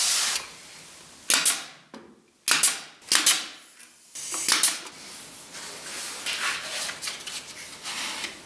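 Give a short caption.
Drawers and doors of a white oak cabinet being slid open and pushed shut by hand.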